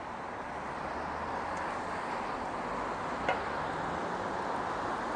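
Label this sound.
traffic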